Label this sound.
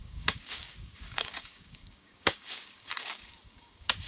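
hoe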